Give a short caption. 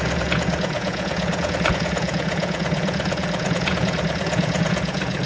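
Brother Pacesetter ZZ2-B702F sewing machine running a long straight stitch (stitch length 4) through denim.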